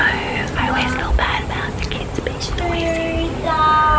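A woman whispering close to the microphone, with children's high-pitched calls in the background, once at the start and again near the end.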